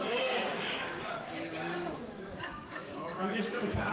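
Speech: a man preaching over a microphone in a large room, with other voices chattering underneath.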